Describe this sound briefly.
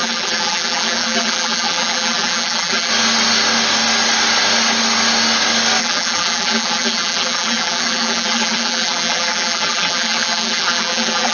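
Electric stand mixer running steadily, its flat beater churning a very wet pizza dough in a steel bowl under a plastic splash guard.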